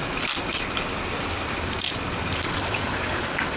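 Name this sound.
food preparation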